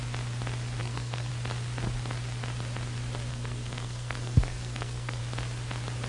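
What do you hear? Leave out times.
Steady low hum and hiss with faint scattered clicks and crackles, one sharper click late on: the noise floor of an old film soundtrack, with no work sounds heard.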